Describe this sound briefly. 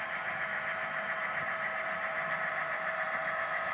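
Model railroad diesel locomotive running past with its train of freight cars.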